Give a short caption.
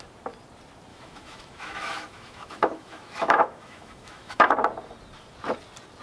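Wooden planks being slid and knocked together as they are laid side by side on sawhorses, a few separate clusters of wooden knocks and scrapes.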